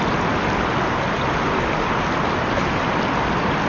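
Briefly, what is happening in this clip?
River water running steadily: an even, unbroken rush of flowing water.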